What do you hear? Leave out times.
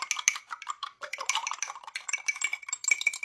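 Metal spoon beating an egg in a small glass cup: fast, continuous clinking of spoon on glass with a light ring.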